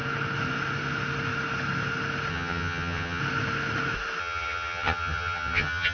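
Steady electrical hum with several fixed faint tones from the cockpit systems of a Beechcraft Premier 1A, its engines not yet running. About five to six seconds in come a few sharp clicks, then a deeper hum starts up.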